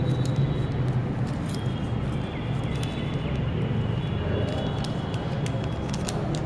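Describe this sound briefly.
Paper being folded and creased by hand.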